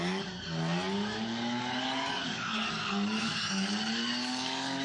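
BMW E30 drifting: the engine revs hard, its note dipping and climbing again every second or so, over the screech of sliding tyres.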